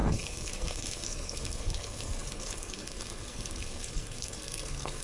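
Sliced onions and green chillies frying in hot oil in a kadai: a loud sizzling burst as the handful hits the oil right at the start, then a steady crackle of frying.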